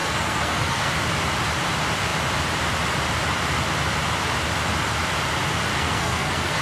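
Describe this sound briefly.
Laptop optical drive spinning a CD while burning it: a steady whir with a low hum underneath, unchanging in pitch and level.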